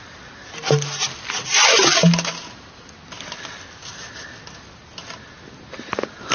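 Rustling and scraping as a 3-inch Ti-salute firework shell is handled and slid down into its mortar tube. The noise is loudest about one and a half seconds in, with a few small clicks after it and another short scrape near the end.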